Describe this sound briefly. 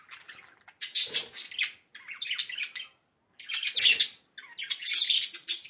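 A flock of budgerigars chirping and chattering.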